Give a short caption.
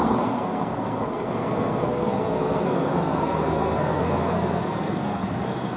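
Diesel engine of a chrome-decorated dump truck driving past amid road traffic.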